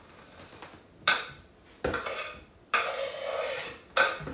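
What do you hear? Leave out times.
Knife blade scraping across a wooden chopping board, sweeping chopped scallion, sweet pepper and onion off into a plastic bowl: a dozen or so short scrapes at an uneven pace.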